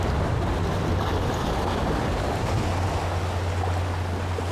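A boat engine running slowly: a steady low hum that grows stronger about three seconds in, over lapping harbour water and wind on the microphone.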